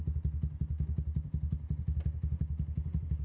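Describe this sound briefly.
Yamaha Sniper 150's single-cylinder four-stroke engine idling steadily through an aftermarket racing exhaust.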